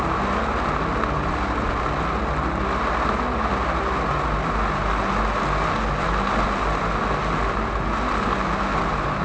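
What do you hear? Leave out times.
A car driving through heavy rain, heard from inside the cabin: a steady rush of rain and tyre spray over the low hum of the engine.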